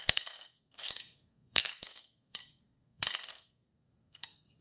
Sound effects > Other
Small Metal Object Falling
Small knife/metal object falling and scraping against concrete.
clang, clatter, dagger, knife, scrape, steel, sword